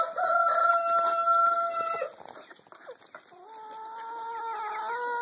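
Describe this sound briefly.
Hens pecking and scratching at vegetable scraps in a trough, with short clicks and soft clucking.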